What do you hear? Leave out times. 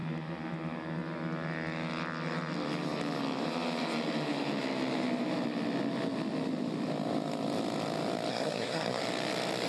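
A pack of 110 cc racing motorcycles at high revs, several small single-cylinder engines buzzing together. Their pitch rises, falls and rises again as the bikes pass and change gear.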